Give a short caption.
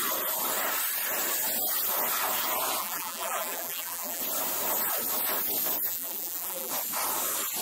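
A small knife scraping and shaving a carved wooden lure, with faint scratching strokes.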